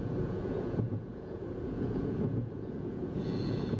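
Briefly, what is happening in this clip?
Cabin noise inside an X73500 diesel railcar on the move: a steady low rumble of the engine and wheels on the rails, with occasional short clicks and knocks.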